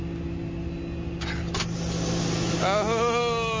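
Combine harvester running steadily, heard from inside the cab, as it unloads grain through its unloading auger. A couple of sharp clicks about one and a half seconds in, and a long drawn-out voice call near the end.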